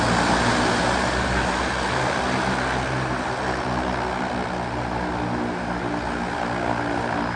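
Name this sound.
seaplane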